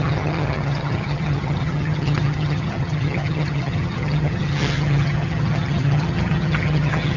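Shallow water running across a pavement and along the kerbside gutter, a steady wash of flowing water over a low rumble.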